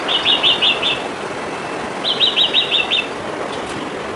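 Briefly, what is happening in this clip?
A small bird calling.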